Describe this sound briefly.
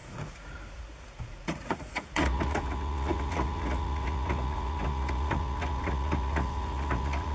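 Scattered clicks and knocks of hands working on a Ford F-150's plastic dashboard trim and steering column.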